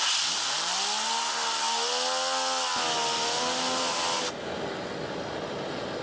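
Loud hiss of a compressed-air blow gun blasting a fidget spinner, with the spinner's whine rising in pitch as it speeds up and then holding. About four seconds in, the whine stops and the hiss drops to a lower steady rushing.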